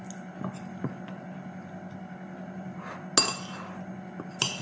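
Ceramic dishes clinking as a bowl is knocked and shifted on the counter: two short clinks a little over a second apart in the second half, over a low steady hum.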